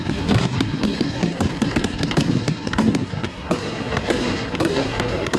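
Aerial fireworks in a display, bursting in quick succession: many sharp bangs, several a second and irregular, over a continuous low rumble.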